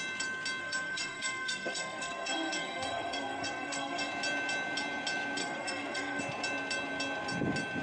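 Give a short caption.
Amtrak train of Amfleet coaches rolling past close by.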